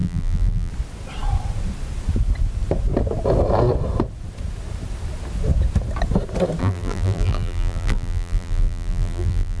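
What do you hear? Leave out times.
Wind buffeting the microphone, a continuous low, gusting rumble, with brief muffled snatches of voices now and then.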